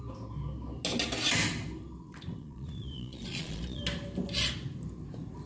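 Kitchen clatter: a few sharp clinks and knocks of utensils and cookware, the loudest about one and a half seconds in, over a low steady sizzle of frying. Short high chirps recur every second or so.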